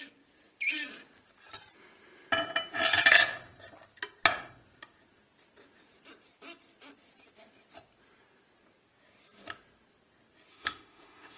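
Metal scribe scratching layout lines into a brass bar in a few short strokes, the longest about two and a half seconds in, with light clicks between strokes.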